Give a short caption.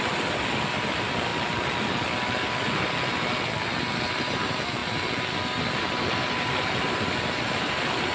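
Stihl chainsaw running steadily at full throttle with its bar buried in a log, the chain ripping lengthwise along the grain to cut planks.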